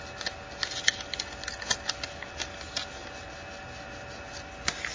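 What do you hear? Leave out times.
Irregular light clicks and scratchy rustling as a slip of paper is slid under the nozzle of a Sovol SV02 3D printer to check the bed gap. A steady hum of the printer's fans runs underneath.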